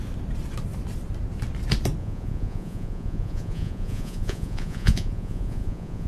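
Tarot cards being slid off the tops of two decks and laid down by hand. There are a few light clicks and rustles of card on card, the sharpest about two seconds in and again about five seconds in.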